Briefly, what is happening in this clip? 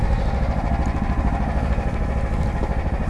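Snowmobile engine idling steadily.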